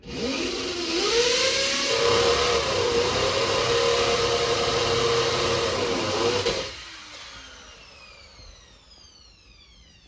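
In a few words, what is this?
electric motor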